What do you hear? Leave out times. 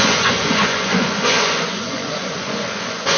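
LB&SCR A1X Terrier 0-6-0 tank engine starting away with its train.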